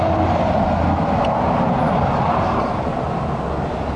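A steady engine rumble, a low hum under a broad noise, easing off slightly in the second half.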